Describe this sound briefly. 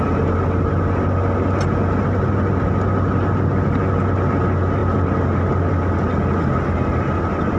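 Car engine and road noise heard inside the cabin while driving slowly: a steady, unbroken low drone with a faint constant whine above it.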